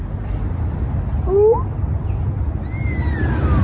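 Two faint cat-like calls: a short call bending up in pitch about one and a half seconds in, then a longer call falling in pitch near the end.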